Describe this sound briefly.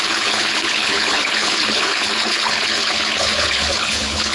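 Qualitas Versailles close-coupled toilet (circa 2002) giving a 6-litre flush through its Fluidmaster dual-flush syphon: water rushes into the pan and swirls down.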